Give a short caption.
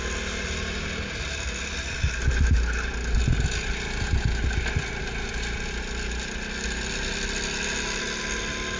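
Go-kart engine heard from on board, its pitch rising and falling through the lap.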